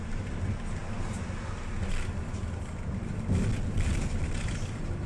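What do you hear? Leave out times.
Hyundai New Super Aerocity city bus driving on the road, its engine and road noise heard from inside the cabin as a steady low rumble.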